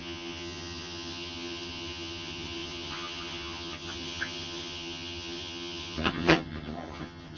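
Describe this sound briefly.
Shop vacuum running as a dust extractor at a bench vise, a steady motor hum with a held tone.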